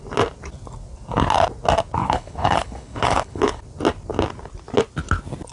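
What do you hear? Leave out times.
Close-miked crunching and chewing of a thin, brittle brown sheet of food bitten in pieces.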